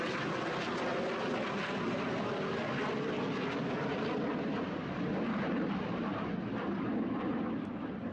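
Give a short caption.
Low pass of a Dassault Mirage 2000 fighter's single M53 turbofan jet engine.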